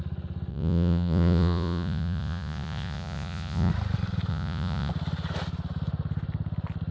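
Honda Zoomer 50cc scooter's single-cylinder four-stroke engine running at low revs as it pulls away and rides off. There is a throttle blip about a second in that rises and falls back, and a shorter surge about four seconds in.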